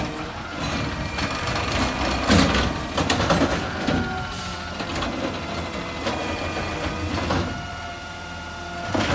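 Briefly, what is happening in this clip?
McNeilus side-loader garbage truck pulling up and stopping: the diesel engine runs with a whine that slides down in pitch as the truck slows.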